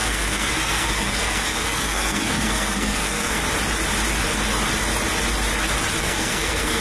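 Chicken pieces and spice paste frying in oil in a kadai, a steady, even sizzle: the masala being fried down before water goes in.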